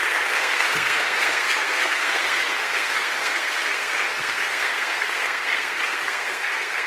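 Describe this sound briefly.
Large audience applauding.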